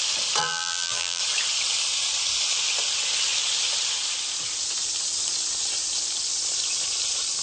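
Hot fat and beef drippings sizzling steadily in a stainless steel pot just after searing short ribs. About half a second in comes a single sharp, ringing clink of metal tongs against the pot.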